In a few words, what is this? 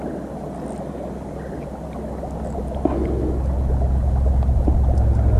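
engine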